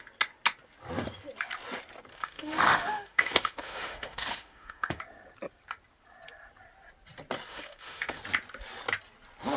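Plastic toys being handled by a small child: scattered clicks, knocks and rustles at irregular intervals.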